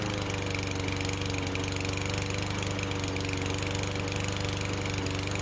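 Craftsman M270's 159 cc gas walk-behind mower engine catching just after a pull-start and rising to speed within about half a second. It then runs steadily at an even pitch.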